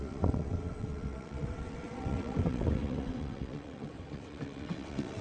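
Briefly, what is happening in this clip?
NS Sprinter electric train running alongside the platform close by: a steady electric motor hum of several held tones, with a few sharp clicks of wheels over the rails.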